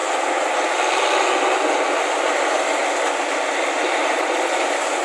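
New Holland 8060 combine harvester running steadily while it cuts and threshes ripe rice: an even mechanical din of engine, header and threshing works.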